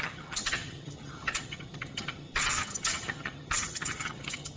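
Loose brass rifle cartridges clinking against each other and clicking on wood as they are picked up by hand and loaded into an AR-15 magazine: irregular sharp clicks with a bright metallic ring.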